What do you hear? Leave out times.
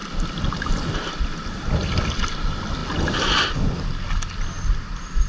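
Water lapping and splashing around a plastic sit-on-top kayak as it is paddled at sea, with wind rumbling on the action camera's microphone.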